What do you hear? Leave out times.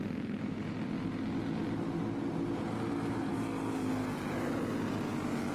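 Several racing go-kart engines running hard together, their pitch rising and falling in waves as the pack circles a dirt oval.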